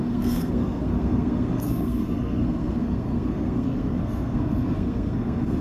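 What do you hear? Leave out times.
Soft knocks and brushing of hands and bread rolls against a ceramic baking dish as slider buns are pulled apart and split.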